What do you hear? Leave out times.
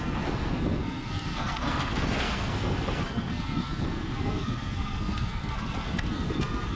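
Wind buffeting the microphone on an open boat at sea.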